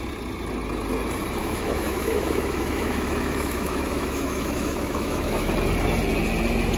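John Deere diesel tractor engine idling steadily, a little louder near the end.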